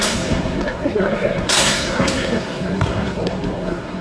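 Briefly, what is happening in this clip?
Steel HEMA training swords clashing and striking during a bout: a few sharp cracks.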